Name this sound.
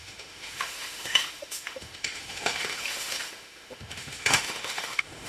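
hoe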